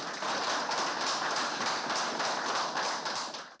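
A small group of people applauding in a room: dense steady clapping that cuts off abruptly near the end.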